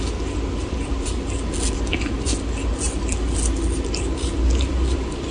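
A tabby kitten licking and nibbling a person's fingertip: small wet clicks and rasps of its tongue, coming irregularly.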